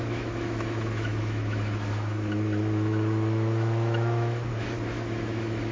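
Eunos Roadster's modified four-cylinder with individual throttle bodies, running through a new 60 mm Car's CP1 muffler while driving, a steady, moderate exhaust note. The pitch rises gently, then drops about four seconds in.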